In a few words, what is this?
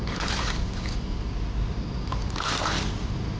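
fish splash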